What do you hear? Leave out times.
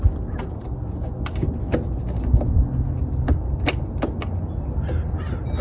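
Light clicks and knocks of hands and tools working on the intake coupler at the M62 supercharger's inlet.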